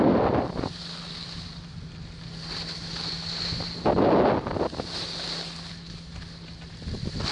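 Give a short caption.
Skis running downhill on groomed snow, with wind rushing over the microphone.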